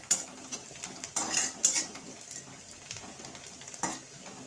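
A spatula scraping and clinking against a metal kadhai while stirring chopped onion and garlic in oil, in several separate strokes.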